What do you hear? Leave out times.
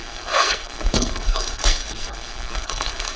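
Plastic shrink-wrap on a cardboard trading-card box crinkling and tearing as it is opened, with a few sharp knocks from the box being handled.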